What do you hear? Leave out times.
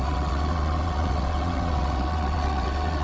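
Kubota DC-68G combine harvester running steadily while its unloading auger pours paddy into a tractor trailer: an even engine hum with a couple of steady whining tones over it.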